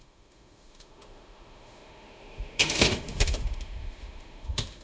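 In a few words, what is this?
oven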